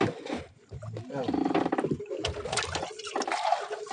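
A single sharp knock about a quarter second in, then a person's low, wordless voice sounds running on for the rest of the time.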